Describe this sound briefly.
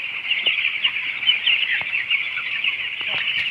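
A flock of young broiler chicks peeping continuously, many high calls overlapping into a steady chorus.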